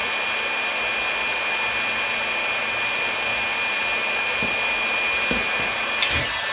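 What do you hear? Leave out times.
Electric heat gun running steadily, its fan blowing hot air onto a cracked plastic bumper, with a high whine over the rush of air.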